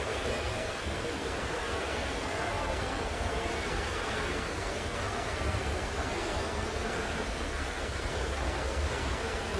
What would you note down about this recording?
general ambient noise in the arena with two large pools.